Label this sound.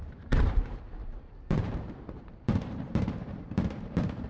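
fireworks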